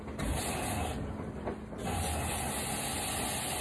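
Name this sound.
washing machine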